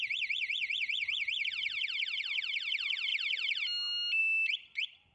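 Aftermarket motorcycle alarm siren set off in panic mode from its key fob. It sounds a fast warbling tone, then rapid falling sweeps over it, then a few steady beeps and short chirps before it cuts off about four and a half seconds in.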